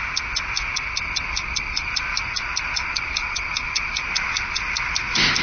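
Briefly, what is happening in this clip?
A clock ticking steadily in a quiet room.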